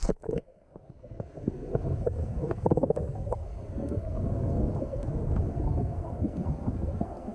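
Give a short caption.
Water sloshing around a waterproof action camera at the surface.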